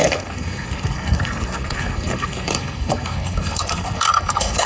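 Water splashing as a die-cast toy car is dipped into a plastic bowl of water, then light water sounds and a few sharp taps and clicks from handling wet plastic cups, several of them close together near the end.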